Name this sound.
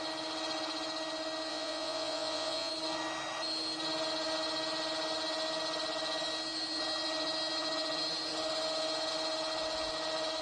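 CNC router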